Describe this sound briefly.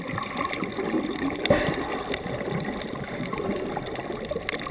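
Muffled underwater sound picked up by a camera held below the surface: steady gurgling water noise with scattered clicks and a few louder knocks.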